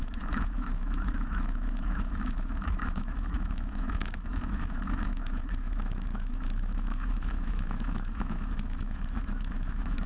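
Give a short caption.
Wind buffeting the microphone of an action camera mounted on a moving road bike: a loud, steady low rumble with a rush above it.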